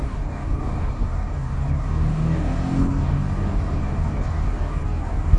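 A 2002 Blue Bird CS transit bus's Cummins ISC inline-six diesel engine idling steadily while the bus stands still.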